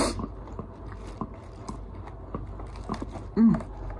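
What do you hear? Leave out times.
Close chewing and crunching of a tostada salad with crisp fried tortilla shell, with wet mouth smacking and light clicks of a plastic fork against a clear plastic container.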